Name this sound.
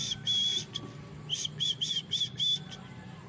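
whistle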